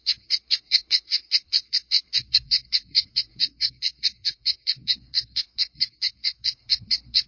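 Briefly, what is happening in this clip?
A Mediterranean cicada (Cicada orni) singing on a pine trunk.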